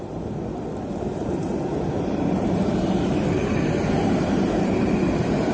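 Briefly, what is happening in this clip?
Alstom Citadis 302 tram running on rain-wet rails.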